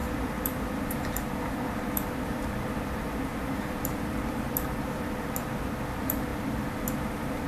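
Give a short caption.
Computer mouse button clicking as brush strokes are drawn: sharp clicks at irregular intervals, some in quick pairs, over a steady background hum and hiss.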